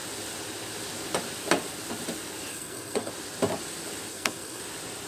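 Keema and cabbage filling sizzling steadily in a metal wok as it is fried dry of its liquid, with a wooden spatula stirring it and knocking against the pan about five times.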